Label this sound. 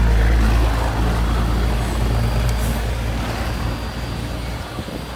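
vehicle engine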